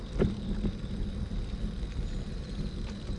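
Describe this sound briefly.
City street ambience recorded while walking: a steady low rumble of traffic and the street, with a faint steady high whine and a few light clicks.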